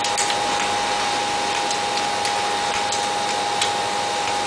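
Light, irregular metal clicks and ticks as a part of a KJW M700 airsoft rifle is turned loose with an Allen key, the sharpest click near the end, over a faint steady hum.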